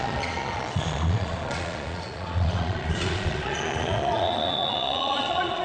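Volleyball rally in a large sports hall: the ball is struck several times in a few seconds, each hit a sharp smack that echoes around the hall, with players shouting over the play.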